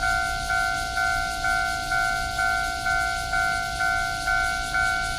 忠義里, Zhongli Dist., Taoyuan City - in the Railroad Crossing
Factory sound, Cicada cry, Traffic sound, The train runs through, Railroad Crossing